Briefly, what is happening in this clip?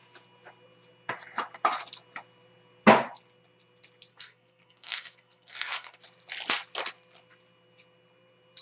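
Trading-card box and its plastic-wrapped pack being torn open: short crinkling and crackling rips of the wrapper.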